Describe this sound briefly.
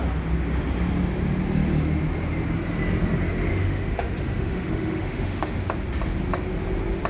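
Cleaver striking poached chicken and the thick round wooden chopping block: sharp, irregular knocks, some in quick runs of three or four, over a steady low rumble in the background.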